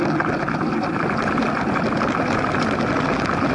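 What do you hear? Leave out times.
Steady rumbling noise of a mountain bike ride on a dirt trail: wind on the bike-mounted camera's microphone mixed with tyre and frame rattle, with a few brief knocks from bumps.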